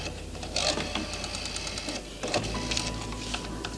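Rotary telephone being dialled: quick runs of dial clicks, with a faint steady tone starting about two-thirds of the way through.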